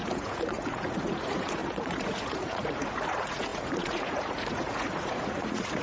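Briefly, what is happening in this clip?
Water splashing and sloshing around a small rowboat, with scattered short knocks and splashes over a steady rush of wind and water.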